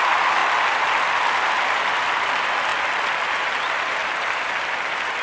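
Crowd applauding and cheering, a steady wash of noise that slowly fades.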